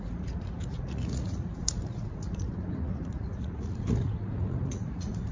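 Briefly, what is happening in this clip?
Amazon parrots' beaks clicking and crunching as they eat from a coconut-shell cup: scattered sharp clicks.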